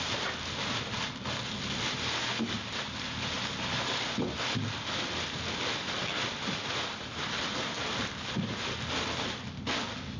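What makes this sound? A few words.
plastic bag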